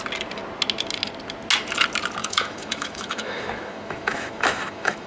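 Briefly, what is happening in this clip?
Henry toy engine being handled in the hands.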